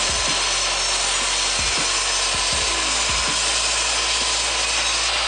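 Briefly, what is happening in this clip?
DeWalt jobsite table saw running under load, its blade ripping lengthwise through an old 2x6 fence board in a resaw pass taking about half an inch at a time.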